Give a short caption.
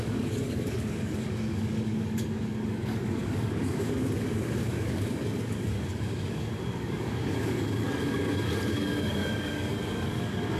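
Škoda EJ575 double-deck electric multiple unit approaching and passing along the platform: a steady hum grows into a louder rumble of wheels on rails as the cars go by.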